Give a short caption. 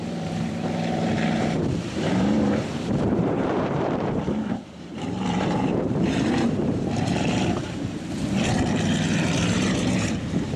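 Racing powerboat engines running flat out, their pitch repeatedly rising and falling, with wind buffeting the microphone.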